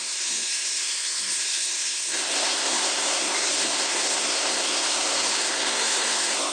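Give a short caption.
Oxy-acetylene torch flame from a Harris torch handle with a number 5 Victor-style welding tip, hissing steadily while its gas valves are adjusted, going from a long feathery flame to a sharp neutral flame.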